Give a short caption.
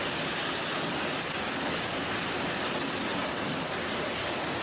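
Heavy rain falling in a steady, dense hiss.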